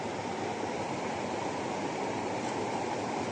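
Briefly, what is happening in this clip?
Steady, even rush of water tumbling over rocks in a mountain stream.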